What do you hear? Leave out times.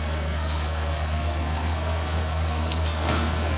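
Demtec potting machine and buffertable conveyor line running with a steady low machine hum.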